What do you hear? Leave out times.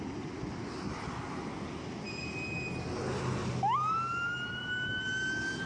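Fire engine pulling out on an emergency run.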